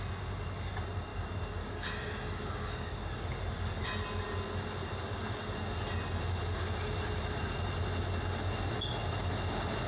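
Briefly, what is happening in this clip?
Irish Rail 071 class diesel locomotive's EMD V12 two-stroke engine running steadily as the train of tank wagons moves slowly.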